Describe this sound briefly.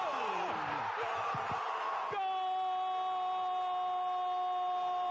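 A Spanish-language football commentator's drawn-out goal cry: a fast build-up.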